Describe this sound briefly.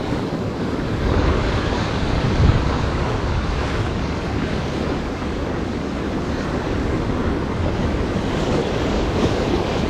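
Ocean surf washing and breaking over the rocks of a jetty, with wind buffeting the microphone.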